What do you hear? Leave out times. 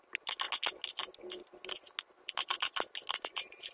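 Serrated kitchen knife cutting through ginger and red onion held in the hand, a run of rapid scraping strokes.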